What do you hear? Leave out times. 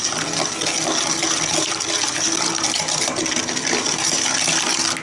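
Wooden spoon stirring a thin soy-sauce marinade in a stainless steel bowl: liquid swishing and sloshing with the spoon scraping the bowl.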